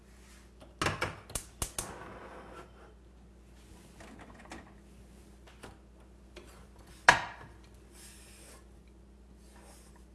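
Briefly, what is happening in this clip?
A stainless steel saucepan and wooden spoon knocking and clattering on the stovetop.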